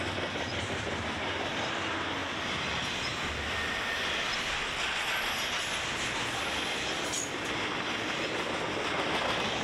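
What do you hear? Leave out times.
Double-stack intermodal well cars of a long freight train rolling steadily past: the continuous loud rumble and clatter of steel wheels on the rails.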